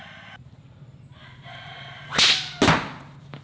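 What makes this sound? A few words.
sling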